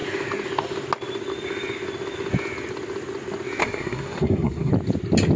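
A steady mechanical hum like an idling engine, with hands patting and slapping tandoor roti dough: scattered light slaps, growing busier near the end. Faint bird chirps.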